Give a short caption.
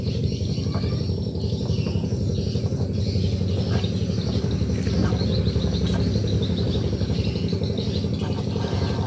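Birds chirping and insects trilling in high, busy calls, over a steady low drone.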